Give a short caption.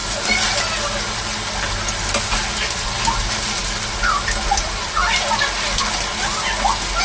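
Cheese potato cutlets deep-frying in hot oil: a steady sizzle with scattered pops and crackles.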